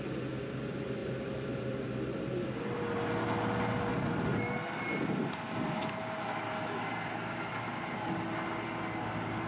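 New Holland T7.270 tractor's six-cylinder diesel engine running steadily under load while pulling a reversible plough through the soil, louder for a few seconds from about two and a half seconds in.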